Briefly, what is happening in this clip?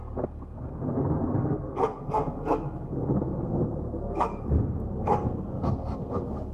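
Dogs barking again and again, singly and in quick runs, over a steady low drone.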